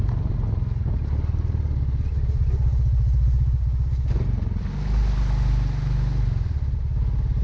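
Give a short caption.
An ATV engine running as it rides a sandy dirt trail, heard from on board, its pitch rising and falling as the throttle changes.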